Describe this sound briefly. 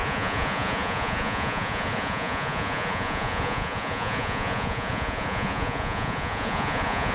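Steady roar of surf breaking along a sandy beach, with wind rumbling on the microphone.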